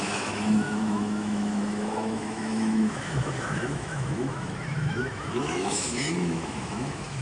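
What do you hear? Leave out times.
Jet ski engine running.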